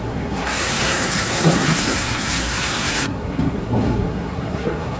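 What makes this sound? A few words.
electric drill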